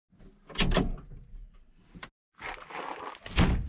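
Two sharp knocks, a click, then a rattling clatter that ends in a loud slam near the end.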